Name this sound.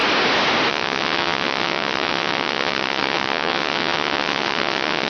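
rapids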